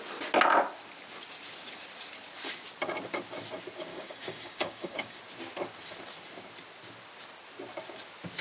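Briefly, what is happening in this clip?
Hands working plumbing fittings and tools inside a wooden sink cabinet: scattered clicks, small knocks, clinks and rubbing against the wood.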